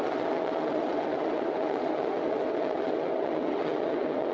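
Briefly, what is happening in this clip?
Ten-car BART train pulling out of an underground station.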